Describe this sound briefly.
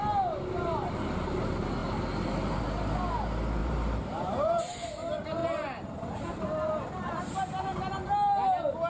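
Hino truck's diesel engine labouring on a steep, slippery uphill hairpin.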